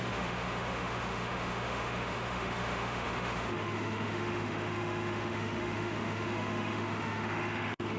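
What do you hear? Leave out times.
An old International Harvester diesel tractor engine running steadily.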